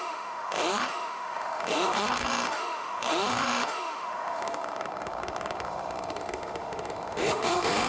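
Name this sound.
chainsaw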